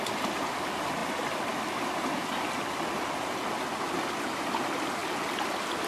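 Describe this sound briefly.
Shallow river running over rocks, a steady rush of water.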